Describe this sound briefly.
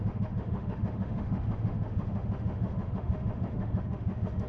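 Small engine idling steadily, with a fast, even throb.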